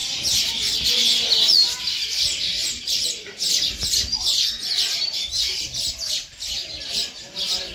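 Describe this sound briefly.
A colony of baya weavers chattering.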